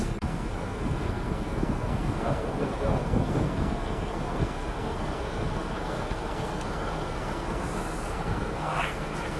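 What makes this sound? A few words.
truck engine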